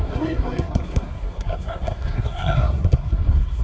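Distant, unclear shouts of players and coaches on an outdoor soccer pitch over a steady low rumble, with scattered dull thuds of the ball being played.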